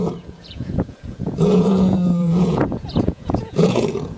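Male lion roaring in its sleep: long, low, steady-pitched calls about a second each, with breathy sounds between them. One call trails off at the start, another runs from about one and a half seconds to nearly three seconds in, and a shorter one comes near the end.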